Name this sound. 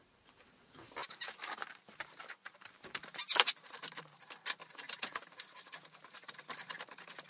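drawknife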